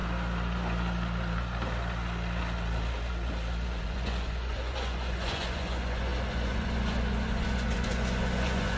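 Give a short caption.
Heavy earthmoving machinery's diesel engine running steadily, its pitch and level rising a little now and then, with a few knocks and clanks.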